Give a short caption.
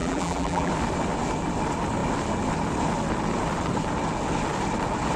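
Express passenger train running along the line, heard beside an open coach door: a loud, steady rumble of wheels on rails, with clickety-clack over rail joints.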